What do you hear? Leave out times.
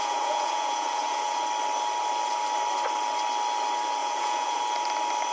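Steady room hum with a constant faint whine, and a few light taps of an Apple Pencil on the iPad's glass screen.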